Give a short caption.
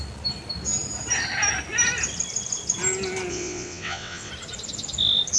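Birds chirping, trilling and whistling in quick, high calls.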